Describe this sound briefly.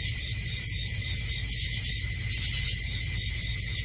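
Night ambience of crickets chirping in a steady, unbroken high chorus over a low steady rumble.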